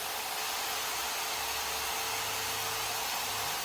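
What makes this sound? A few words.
electric chainsaw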